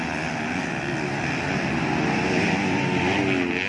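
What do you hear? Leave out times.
Dirt-bike engines revving and running as several race motorcycles ride the track, their pitch rising and falling over and over with the throttle.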